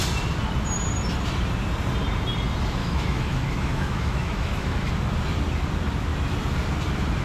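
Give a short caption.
Meat cleaver chopping roast pork on a thick round wooden chopping block.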